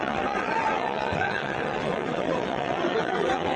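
Crowd of spectators in the stands at a football match, many voices talking at once in a steady din with no single voice standing out. The sound is dull and cut off in the highs, as in phone-recorded video.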